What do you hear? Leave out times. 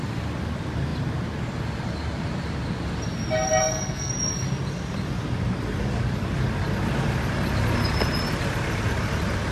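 City street traffic: a steady rumble of passing vehicle engines.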